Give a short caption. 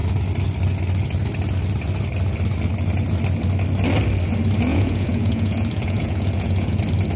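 Rail dragster engines idling at the starting line, a steady low running sound with no launch or hard revving.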